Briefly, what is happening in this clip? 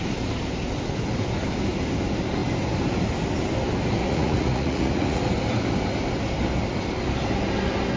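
The Sembrani long-distance express passes at speed without stopping.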